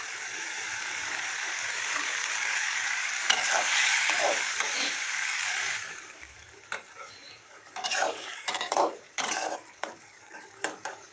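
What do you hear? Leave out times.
Maggi noodles sizzling in a metal kadhai as the last of the water cooks off.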